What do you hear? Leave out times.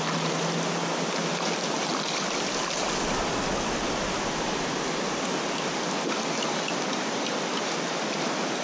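Fast creek current rushing over riffles: a steady, even rush of water, with a few faint clicks.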